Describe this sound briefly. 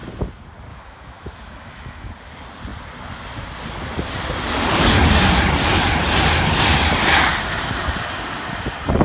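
A train passing through the station.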